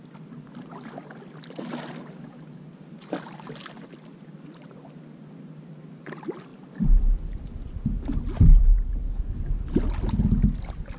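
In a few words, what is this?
kayak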